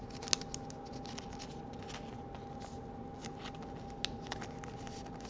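Trading cards being handled: scattered light clicks and scratchy slides of card stock against card and fingers, the sharpest click about half a second in. A faint steady hum runs underneath.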